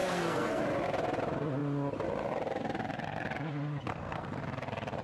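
Rally car engine at high revs driving hard through a stage, loud and close; the engine note breaks and changes sharply about one and a half seconds in and again about three and a half seconds in.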